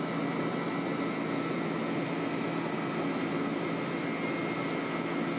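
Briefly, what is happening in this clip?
Cabin noise of a McDonnell Douglas MD-11 airliner in cruise flight, heard from inside the cabin: a steady jet engine and airflow rush with a constant low hum and a few faint steady whines.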